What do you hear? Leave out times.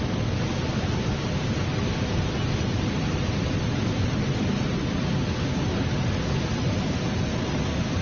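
Muddy floodwater from heavy rain rushing in a torrent over rocks and down a cascade, a loud, steady rush of water.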